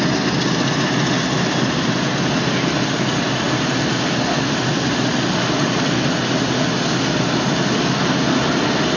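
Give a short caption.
Fire trucks' engines running steadily, a loud continuous rumble and hiss, with people's voices mixed in.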